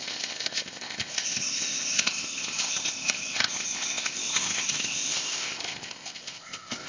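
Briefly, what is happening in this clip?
Battery-powered ride-on toy scooter's electric motor and gearbox whining steadily, with its hard plastic wheels rattling and crackling over wet asphalt.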